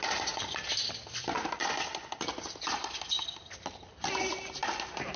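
Frontenis rally: the ball cracking off strung rackets, the fronton wall and the concrete floor in quick, irregular succession.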